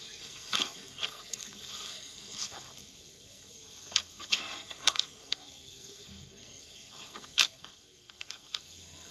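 Scattered small clicks and taps of fingers handling soft modelling clay on a tabletop, the sharpest about seven and a half seconds in, over a faint steady hiss.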